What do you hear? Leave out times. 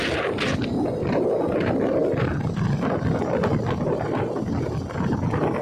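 Wind buffeting the microphone of a phone held out on a moving motorcycle: a steady rushing rumble.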